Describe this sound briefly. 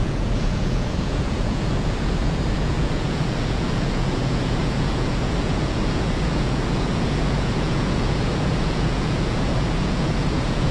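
Steady rush of wind over an outside-mounted camera's microphone as a glider flies, a low, even roar with no engine tone and no change throughout.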